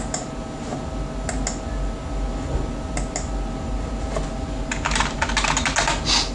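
Computer keyboard typing: a quick run of keystrokes about four and a half seconds in as a short password is entered, the loudest part. It is preceded by a few separate pairs of light clicks, likely from a mouse.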